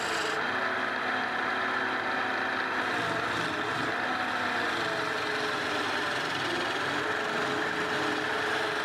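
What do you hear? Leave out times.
Wood lathe spinning a long wooden sofa leg while a hand-held turning tool cuts into it: a steady rasping scrape of wood being shaved over the motor's hum.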